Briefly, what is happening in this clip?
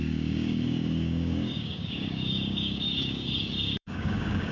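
Street traffic: vehicles and motorcycles going by with a steady low rumble, and horns tooting now and then.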